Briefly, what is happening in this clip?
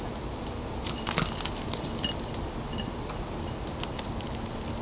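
House sparrows pecking and cracking seed in a plastic seed saucer: scattered sharp clicks and small crunches at irregular intervals, over a steady background hiss.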